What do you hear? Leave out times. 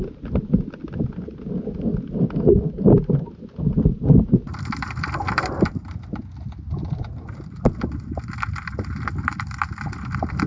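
Muffled underwater sound picked up by a GoPro in its waterproof housing on a line under the water: a low rumble of moving water with many small knocks and bumps.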